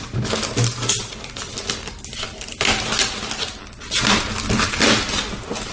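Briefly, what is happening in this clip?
Black plastic bag wrapping crinkling and rustling as it is pulled and cut away from a box with scissors, with a few sharp clicks and snaps.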